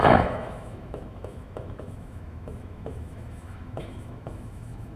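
Chalk writing on a blackboard: faint scratches and taps of the strokes, a few each second, after a short louder rush of noise right at the start.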